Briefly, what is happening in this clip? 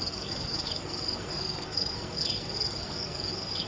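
Crickets chirping in a steady, fast-pulsing high trill.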